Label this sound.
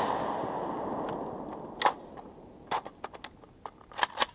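rifle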